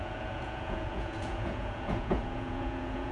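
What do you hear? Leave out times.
Sotetsu 12000-series electric train heard from inside a passenger car while running: a steady low rumble.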